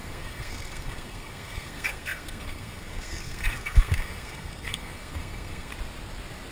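Trials mountain bike being handled on grass: a few light clicks and knocks from the bike, and one dull thump about three and a half seconds in as a wheel comes down on the turf.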